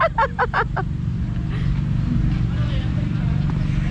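A person laughing in quick bursts for about the first second, then a steady low rumble of outdoor background noise.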